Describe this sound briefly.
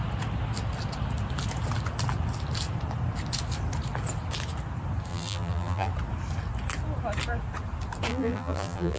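Lacrosse balls being passed and caught between several players' sticks: scattered, irregular clicks and knocks of ball on stick heads over a steady low rumble.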